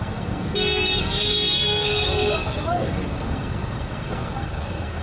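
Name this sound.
car horn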